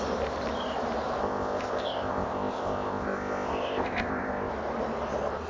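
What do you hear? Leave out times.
Honeybees buzzing in a loud, dense, steady hum from an opened nuc hive as a frame is pried up and lifted out.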